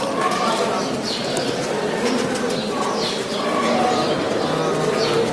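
Steady outdoor ambience of distant voices murmuring, with birds calling in short chirps every second or so.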